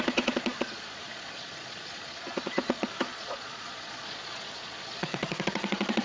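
Shoebill clattering its bill: a rapid rattle of about a dozen clacks a second that stops about half a second in, a few slower single clacks in the middle, and the rapid rattle starting again near the end.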